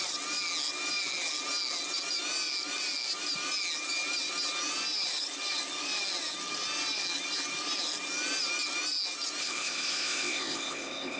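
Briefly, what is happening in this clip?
Angle grinder running with its disc held against carved wood, a steady whine that wavers as the disc bites and scrapes.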